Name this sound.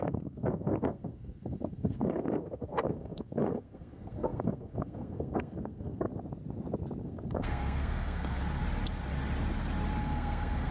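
car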